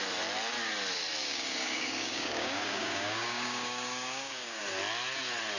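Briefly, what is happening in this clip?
Chainsaw cutting into wood for a carving.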